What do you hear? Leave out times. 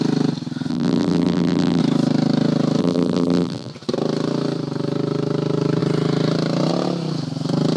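Honda Rancher 420 ATV's single-cylinder four-stroke engine revving hard under load while the quad is bogged deep in mud.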